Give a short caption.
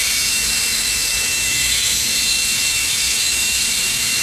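Electric radio-controlled model helicopter, a Falcon 3D with an Acer labs motor and ESC, hovering low: a steady high motor whine over the whir of the rotor blades.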